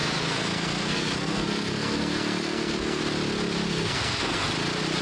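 Heavy rain falling steadily in an even hiss. Under it a low humming drone, engine-like, fades out about three and a half seconds in.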